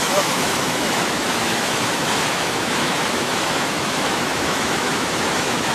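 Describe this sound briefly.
Waterfall pouring onto rocks.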